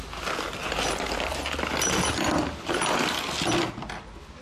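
Old metal bicycle drivetrain parts (a freewheel cluster, derailleurs and a chain) clattering out of a cardboard box onto a wooden table, with a few loud knocks in the second half.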